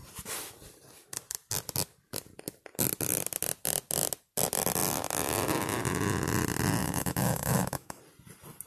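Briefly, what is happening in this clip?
Fingernails scratching and rubbing a flower-printed cloth close to the microphone, as ASMR scratching sounds.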